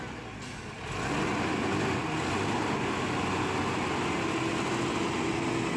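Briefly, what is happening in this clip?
Highway traffic noise with a heavy vehicle's engine running.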